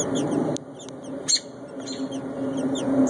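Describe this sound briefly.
American robin nestlings begging.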